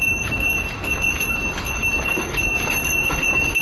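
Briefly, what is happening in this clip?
Livestock bells jingling and clanking irregularly as animals are driven along, over a steady high-pitched tone.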